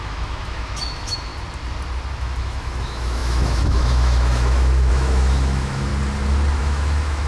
all the mornings of the ... - may 5 2013 sun
Maribor, Slovenia, 5 May